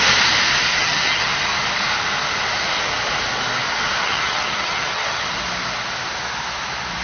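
Steady rushing noise, loudest about the start and slowly easing off over the following seconds.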